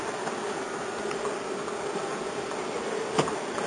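A steady buzzing hum over even background noise, with a single sharp knock a little over three seconds in.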